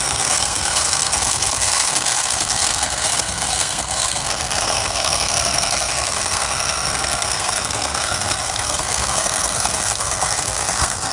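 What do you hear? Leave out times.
Brass gear train of a clockwork orrery turning, a steady whirr with fine, rapid ticking of meshing gear teeth.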